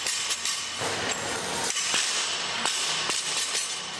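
Busy gym workout noise: irregular metal clanks and knocks from barbells and a steel pull-up rig over a steady hubbub of the room.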